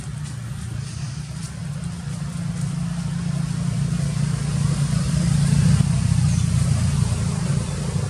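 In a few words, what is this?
vehicle engine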